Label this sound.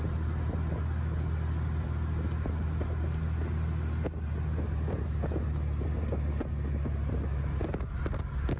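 vehicle engine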